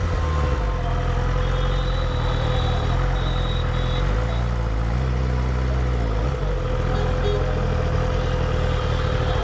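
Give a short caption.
BMW S1000RR superbike's inline-four engine running at low speed in city traffic, its low note shifting a few times as the bike slows and pulls through gaps.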